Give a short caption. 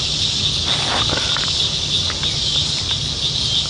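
Steady high chirring of crickets and other insects in a summer evening chorus.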